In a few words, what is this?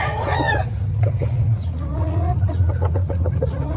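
rooster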